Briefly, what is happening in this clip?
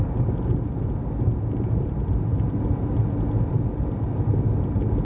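Car driving on a wet road, heard from inside the cabin: steady engine and tyre rumble.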